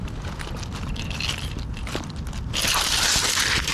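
Gravel crunching and crackling as a just-landed striped bass is unhooked and drops onto the stones. It starts as faint scattered clicks, and about two and a half seconds in turns much louder: a steady hiss full of sharp crackles.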